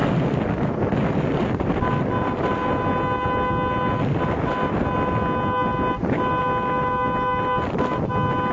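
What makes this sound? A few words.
horn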